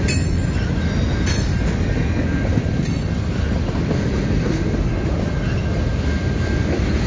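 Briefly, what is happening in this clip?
Freight train cars rolling past, a steady heavy rumble of steel wheels on rail. High-pitched wheel squeals come and go several times.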